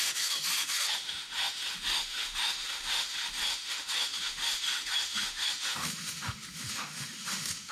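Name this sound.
saw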